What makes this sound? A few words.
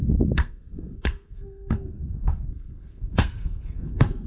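knocking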